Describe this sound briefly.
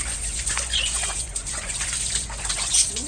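Water splashing and trickling as it is scooped by hand over a husky puppy standing in a plastic basin of water.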